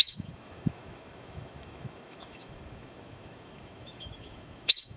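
Arctic ground squirrel (siksik) giving two short, high-pitched calls about four and a half seconds apart. Faint notes of a pine grosbeak can be heard between them.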